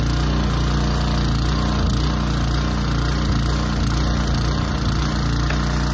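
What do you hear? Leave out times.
Small engine running steadily at a constant speed, with light knocks scattered over it.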